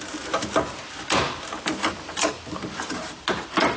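Plastic trim panel in a Tesla Model S frunk being worked loose by hand against its retaining clips: an irregular series of sharp plastic clicks and knocks, the loudest about a second in and another near the end.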